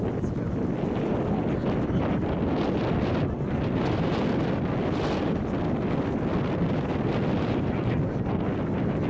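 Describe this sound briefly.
Wind buffeting the camera microphone: loud, steady wind noise throughout.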